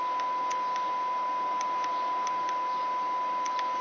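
Kenwood TS-2000 transceiver's speaker giving a steady, unwavering high tone over receiver hiss, the sound of a test signal being received in FM, with scattered faint clicks.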